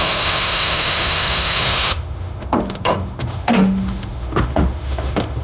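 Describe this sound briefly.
Milwaukee M12 cordless power ratchet with a 7 mm socket spinning out the intake pipe's hose clamps.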